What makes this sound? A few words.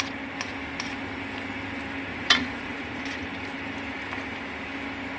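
utensil stirring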